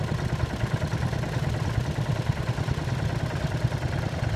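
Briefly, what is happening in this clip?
Small engine of a vintage walk-behind tractor running steadily with a fast, even chug while it pulls a plough through the soil.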